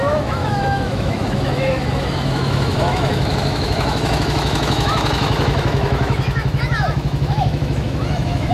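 Engines of WWII-era military vehicles, a canvas-topped six-wheel army truck among them, running at slow parade pace as they pass close by, with a throbbing engine beat that comes through most strongly in the second half. Crowd chatter runs underneath.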